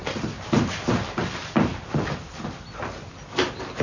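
Footsteps of a person walking through a room: a series of soft, irregular knocks.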